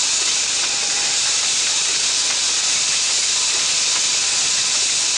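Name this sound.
steam engine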